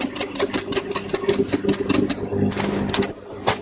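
Sewing machine stitching slowly through layered fabric and tulle: an even run of needle ticks, about six or seven a second, over a faint motor hum. The stitching stops after about two and a half seconds, followed by a soft rustle and a single click.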